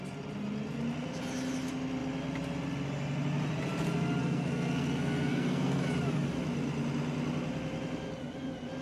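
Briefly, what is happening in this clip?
Diesel engine of a Cummins-re-engined MAN 18.240LF single-deck bus, heard from the rear seats as the bus accelerates on the road.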